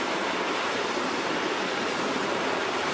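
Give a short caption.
Freight train of hopper wagons approaching and passing close by.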